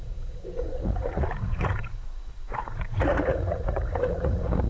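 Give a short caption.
Muffled water sloshing and splashing around a speargun-mounted camera housing at the sea surface, over a steady low rumble, with irregular splashes as the housing dips in and out of the water.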